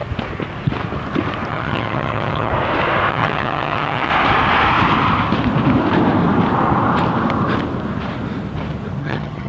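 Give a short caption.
Footsteps on a dirt and gravel path.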